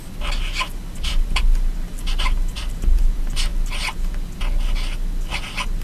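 A marker writing on paper: a series of short scratchy strokes, some in quick pairs, as a word is written out letter by letter.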